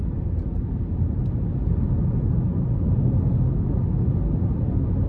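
Road and engine noise inside a moving car's cabin: a steady low rumble of tyres and engine at speed, growing slightly louder about one and a half seconds in.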